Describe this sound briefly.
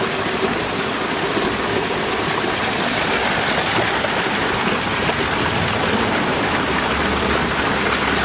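Waterfall running: a steady, even noise of falling and flowing water with no breaks.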